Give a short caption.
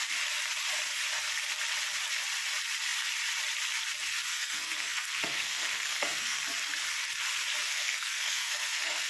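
Ginger-garlic paste frying in hot oil with whole spices: a steady sizzle, stirred with a wooden spatula that knocks faintly against the pan now and then. The paste goes in cold from the fridge, so the oil spatters hard.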